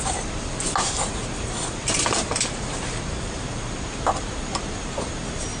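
A few small clicks and taps of hand tools and small fishing-reel parts being handled on a workbench: one sharp click about a second in and a quick cluster of clicks a little before three seconds, then faint room tone.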